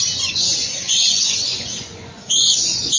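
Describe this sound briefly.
Many birds chirping and chattering, high-pitched and near-continuous, with a few short lulls.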